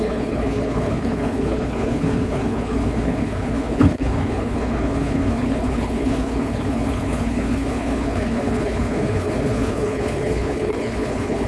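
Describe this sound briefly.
Steady mechanical hum of running machinery, even in pitch and level throughout.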